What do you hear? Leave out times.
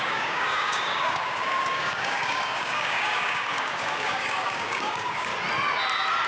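Busy echoing sports-hall din: many overlapping voices from players and spectators, with volleyballs thudding and bouncing across several courts and short high-pitched squeaks or whistle chirps now and then.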